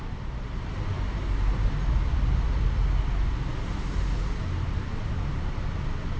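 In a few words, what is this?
traffic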